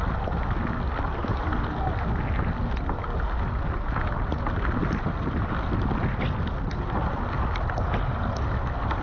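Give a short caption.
Wind buffeting the microphone of a deck-mounted camera on a surfski, with water splashing from the paddle strokes and scattered ticks of rain drops.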